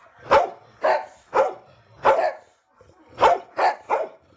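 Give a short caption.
A dog barking repeatedly, about nine barks in two runs with a short pause between them.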